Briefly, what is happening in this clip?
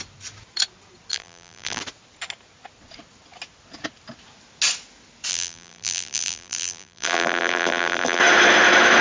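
A brush flicking aluminium chips off a milling cutter, a series of short scratchy strokes.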